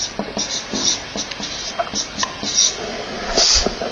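Marker writing on a whiteboard: a run of short, faint strokes, with a brief louder rustle about three and a half seconds in.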